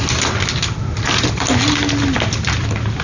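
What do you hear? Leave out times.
Lipstick tubes and packaging being handled: a run of light, irregular clicks and rustles.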